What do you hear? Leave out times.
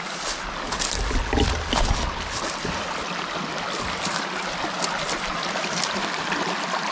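North Branch Cascade River flowing steadily.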